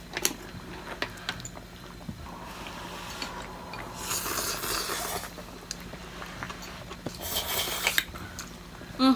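People eating a noodle hotpot at the table: chopsticks and spoons clicking on bowls, with two long slurps of noodles in the middle. A brief laugh near the end.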